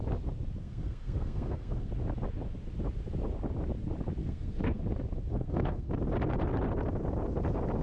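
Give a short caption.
Strong, gusting wind buffeting the camera's microphone: a constant low rumble broken by rapid flutters and thumps.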